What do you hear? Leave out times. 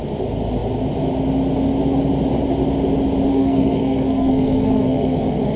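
Diesel railcar running, heard from inside the passenger cabin: a low engine and wheel rumble that grows louder as the train gathers speed.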